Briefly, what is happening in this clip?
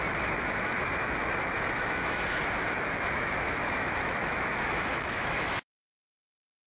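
Shortwave receiver in AM mode tuned to 9590 kHz, giving loud, even static and hiss with no programme audible yet, ahead of the station's scheduled broadcast.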